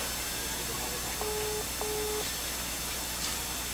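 Telephone ringback tone through a smartphone's loudspeaker while an outgoing call waits to be answered: one double ring, two short beeps of a single steady tone in quick succession, about halfway through.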